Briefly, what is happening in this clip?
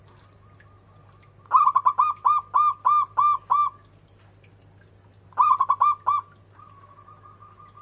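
Local Indonesian zebra dove (perkutut) singing: six phrases of rapid staccato coos, the first the longest at about seven notes.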